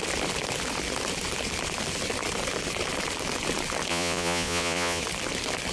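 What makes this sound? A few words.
rain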